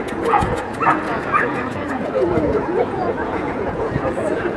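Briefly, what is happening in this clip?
Dogs giving short barks and yips over people talking.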